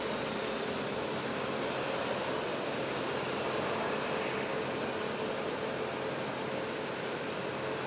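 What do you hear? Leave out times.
Steady roar of an aircraft turbine running on the flight line, with a high whine that slowly falls in pitch.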